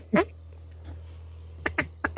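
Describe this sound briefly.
A hand-blown duck call working circling ducks: scattered quick clucks.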